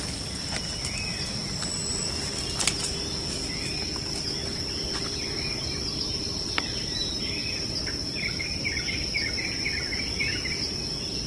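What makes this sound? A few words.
junglefowl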